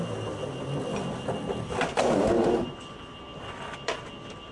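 Skateboard wheels rolling on an airport moving walkway, a rumbling that swells loudest a little past the middle. Sharp clacks of the board come about two seconds in and again near the end.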